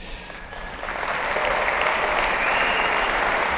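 Audience applauding, starting about a second in and building to a steady level.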